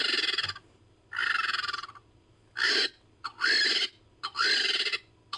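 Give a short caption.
Made-up Pterodactylus creature calls built from vulture sounds.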